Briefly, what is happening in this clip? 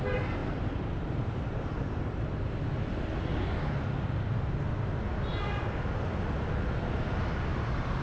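Riding a motorbike through dense scooter and car traffic: a steady engine and road rumble with wind on the microphone. Several short horn toots sound around it.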